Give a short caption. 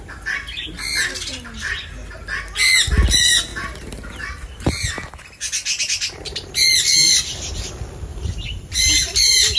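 Budgerigars chattering: irregular bursts of sharp squawks and warbling chirps, several birds calling over one another.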